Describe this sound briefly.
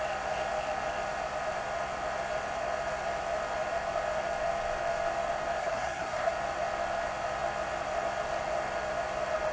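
Lathe converted to CNC running as it turns a white plastic workpiece.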